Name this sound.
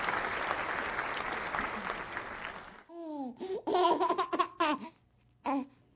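applause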